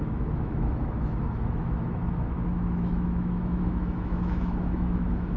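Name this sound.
rumble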